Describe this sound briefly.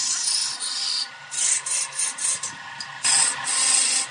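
Wood lathe spinning a log while a hand-held gouge cuts it: a loud scraping hiss of shavings tearing off, broken by many brief gaps where the tool lifts from the wood, over the electric lathe motor's steady hum.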